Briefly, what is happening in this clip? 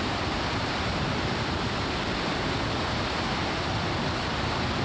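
River whitewater rushing over boulders, a loud, steady rush of churning water that never lets up.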